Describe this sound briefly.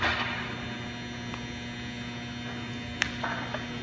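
Steady electrical mains hum, with a few faint scattered knocks and clicks.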